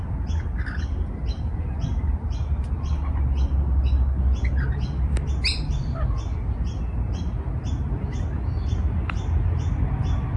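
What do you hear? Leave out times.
Lorikeets feeding, with brief chirps and a few sharp squawks.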